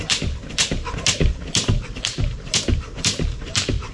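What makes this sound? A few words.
jump rope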